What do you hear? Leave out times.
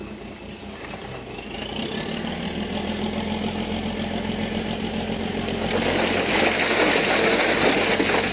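Heavy diesel earthmoving machinery at work.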